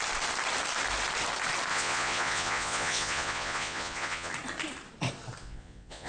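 Audience applauding, thinning out to scattered claps after about five seconds, with a man's voice briefly near the end.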